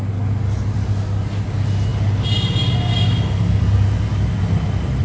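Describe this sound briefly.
Hot air rework station blowing steadily onto a mobile CPU to melt its reballed solder balls, heard as a low, even hum.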